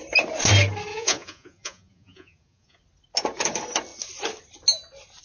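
A single sharp click about half a second in, then scattered soft clicks and rustling a few seconds later.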